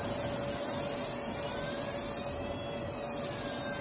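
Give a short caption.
Automotive fuel injector's solenoid being pulsed open and shut by a square-wave signal at 12 V, giving a steady electrical buzz.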